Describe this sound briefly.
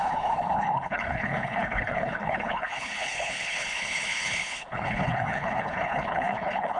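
Scuba diver breathing through a regulator underwater.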